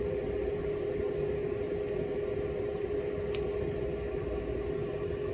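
One sharp snip of a metal nail clipper cutting through a toenail about three and a half seconds in, over a steady background hum with a constant tone.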